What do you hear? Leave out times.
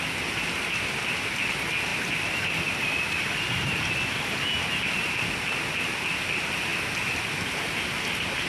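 Steady hiss of rain and running water.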